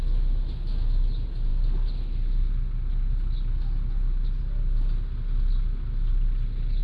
北寮漁港, Huxi Township - In the fishing port
In the fishing port